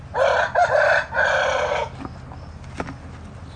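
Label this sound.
rooster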